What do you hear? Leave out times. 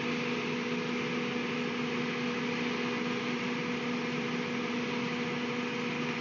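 Steady machine drone with a constant low hum, unbroken throughout.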